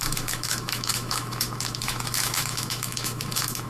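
Trading-card pack wrapper being torn open and crinkled by gloved hands: a dense run of irregular crackles over a steady low hum.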